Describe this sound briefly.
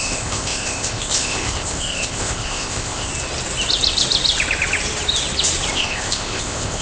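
Steady rain falling, with scattered short chirps of small songbirds.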